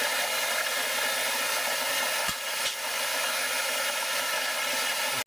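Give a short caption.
Heat gun (construction hot-air gun) running on its maximum heat setting, a steady fan rush with a constant whine, blowing hot air onto deep-fried mushrooms to crisp them and drive off excess oil.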